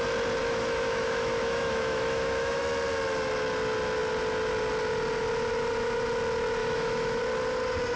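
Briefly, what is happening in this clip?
FPV racing quadcopter's brushless motors and propellers, heard up close from the onboard camera: a loud, steady high-pitched buzz whose pitch wavers slightly.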